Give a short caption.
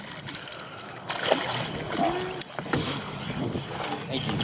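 A hooked fish splashing at the water's surface as it is scooped up in a landing net, with water sloshing around the net.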